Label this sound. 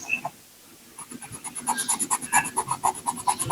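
pencil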